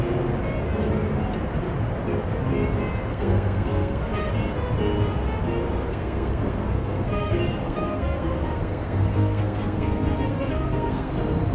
There are lots of boats on Rasinovo waterfront. Once in the evening I walked around and one boat just sailed away. It was like a movie scene. The boat band started to play, it was already past the sunset and one of the last warm days. The boat was almost empty. Just a few bored men in suits, the wind in their hair. The moment just before the boat blare is magic.
18 September 2009